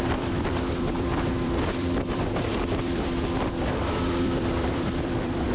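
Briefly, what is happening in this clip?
A small fishing boat's motor running at a steady speed under way, with wind buffeting the microphone.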